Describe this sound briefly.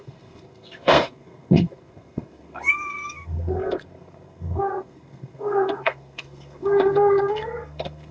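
Young kittens, about five weeks old, meowing again and again, about seven calls, one of them long.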